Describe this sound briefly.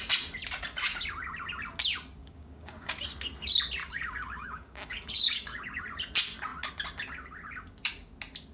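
Budgerigars chattering: a busy, almost continuous warble of chirps, squawks and sharp clicks, broken by a few short pauses.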